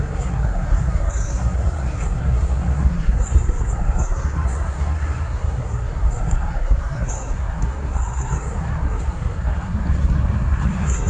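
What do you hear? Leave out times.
Wind rumbling on the microphone, with short high bird chirps scattered throughout.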